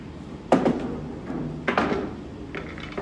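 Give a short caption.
Pool balls clacking.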